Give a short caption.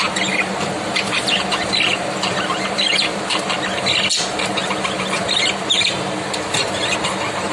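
Pet budgerigars chirping.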